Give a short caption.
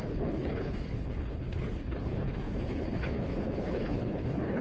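Wind rushing over the microphone of a mountain bike's action camera during a fast descent, with the tyres rolling on cracked pavement: a loud, steady, deep rush.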